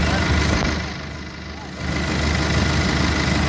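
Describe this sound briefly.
Minibus engine revving as the bus pulls off.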